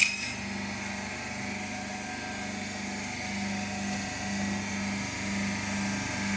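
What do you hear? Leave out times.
Meat band saw running steadily with a pulsing motor hum, cutting duck pieces into portions. Several short, louder cutting sounds occur as the blade goes through meat and bone.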